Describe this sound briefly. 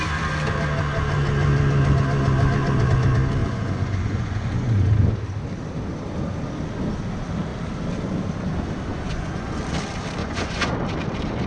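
1991 Yamaha TZR125's single-cylinder two-stroke engine running steadily on the move.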